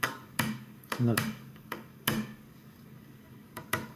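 A fingernail picking at the peeling paint on the graphite frame of a Yonex VCORE 98 tennis racquet, a handful of irregular sharp clicks. The paint is coming away because it is not adhering to the smooth white graphite beneath.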